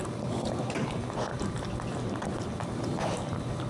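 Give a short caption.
Maltese mother dog licking her newborn puppy clean: irregular wet licks and small mouth clicks and smacks.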